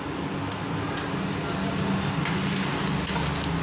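A steel pot of water at a rolling boil on a gas stove, bubbling steadily, with a few light clicks as small rice-flour dough balls are tipped into it from a steel plate.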